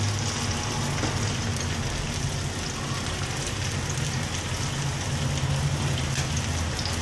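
Diced onions sizzling in hot oil in a wok as they are sautéed: a steady sizzle over a low hum.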